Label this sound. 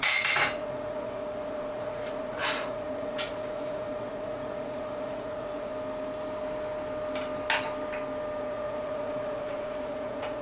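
hammer on anvil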